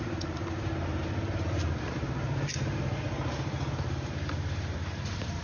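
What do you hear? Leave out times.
A motor or engine running steadily.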